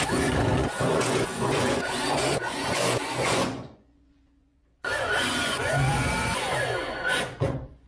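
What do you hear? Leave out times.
Cordless drill driving screws into a microwave's sheet-metal cover in repeated short trigger pulls, the motor's pitch rising and falling with each pull.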